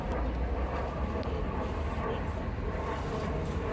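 Twin-engine narrow-body jet airliner passing overhead on approach with its gear down: a steady low rumble of its engines.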